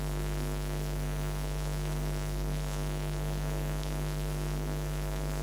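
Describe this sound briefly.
Steady electrical mains hum: a low, unchanging buzz with a ladder of evenly spaced overtones, with a few faint ticks.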